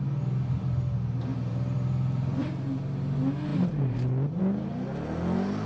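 Car engine heard from inside the cabin, holding a steady hum while staged at the start line, then dipping briefly and rising steadily in pitch as the car launches on the green light about three and a half seconds in.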